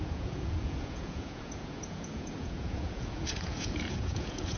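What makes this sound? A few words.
bird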